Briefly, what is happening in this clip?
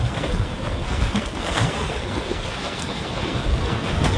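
Small waves breaking and washing against shoreline rocks, with gusts of wind buffeting the microphone as a low rumble.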